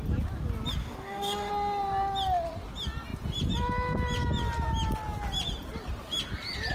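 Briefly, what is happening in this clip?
Outdoor birdsong: small birds chirping over and over.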